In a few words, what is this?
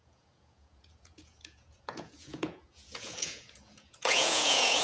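electric chainsaw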